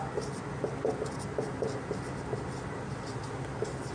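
Marker pen writing on a whiteboard: a run of short, faint, irregular strokes.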